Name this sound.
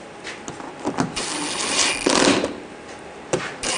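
impact driver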